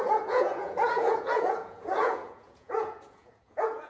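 Large mastiff-type dog barking repeatedly and aggressively, about a bark every half second, while lunging on its leash at other dogs in the kennels.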